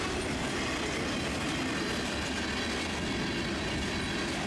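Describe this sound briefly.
Freight cars (covered hoppers, tank cars and boxcars) rolling past at speed: a steady rumble and clickety-clack of steel wheels over the rails.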